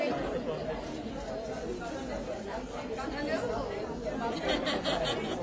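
Indistinct chatter: several people talking over one another in a crowd, no single voice clear.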